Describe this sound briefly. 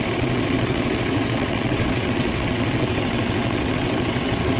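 A steady machine hum, like an engine running at idle, with a hiss over it; it runs evenly without stopping or changing speed.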